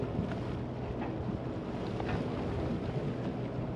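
A party boat's engine running steadily, with wind blowing on the microphone.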